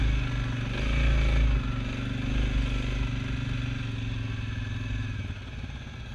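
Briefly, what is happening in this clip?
Single-cylinder ATV (quad) engine running at low speed on a rough rocky climb, swelling and easing with the throttle, with rattling over the rocks.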